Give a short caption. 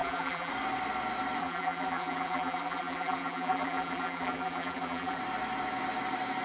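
Toolmex TUR630 CNC lathe running a program: the spindle drive gives a steady multi-tone whine.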